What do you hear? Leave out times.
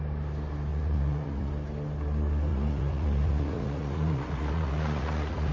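A car driving along a dirt track toward the listener.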